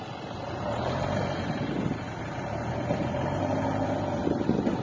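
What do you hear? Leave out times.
Diesel engine of a JCB backhoe loader working soil, with a tractor's engine running alongside.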